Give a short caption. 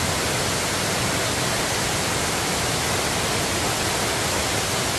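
Waterfall rushing.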